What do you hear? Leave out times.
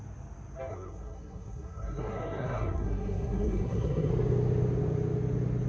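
NJ Transit commuter train sounding its horn for a grade crossing as it approaches.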